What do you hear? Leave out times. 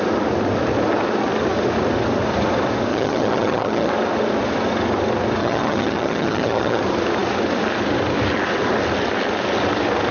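Coastguard search-and-rescue helicopter hovering close overhead while winching, a steady, loud rotor and engine din heard from the yacht's deck.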